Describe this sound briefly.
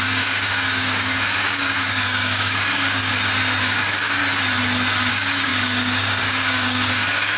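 Dremel rotary tool on a flexible shaft running at speed with a polishing wheel and compound on jumbo guitar frets: a loud, steady high whine that wavers slightly in pitch as the wheel is worked along the frets.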